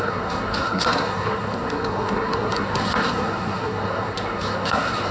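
Chef's knife slicing through a red onion onto a wooden cutting board, each stroke ending in a sharp knock on the board. There are three knocks, about two seconds apart, over a steady background hum.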